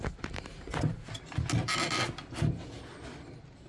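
Handling noise as the magnifier lamp on a helping-hands soldering stand is moved and repositioned by hand: plastic rubbing with a run of clicks and knocks, busiest in the middle and dying away after about three seconds.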